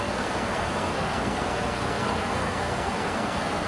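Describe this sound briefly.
Steady outdoor background noise.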